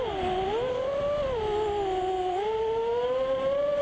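FPV quadcopter's brushless motors and propellers whining on a 3S LiPo battery, heard from the onboard camera. The pitch rises and falls with the throttle: a sharp dip about half a second in, another longer dip around two seconds in, then it climbs and holds steady near the end.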